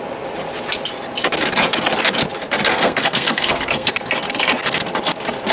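Hand ratchet wrench clicking rapidly as the nuts on the leaf-spring U-bolts at the rear axle are run down, getting louder and busier from about one and a half seconds in.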